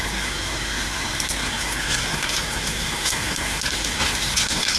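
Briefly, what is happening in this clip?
Light taps and clicks of a silicone oil brush working oil over a hot ridged grill pan.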